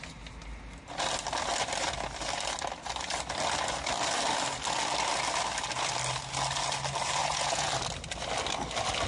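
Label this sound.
paper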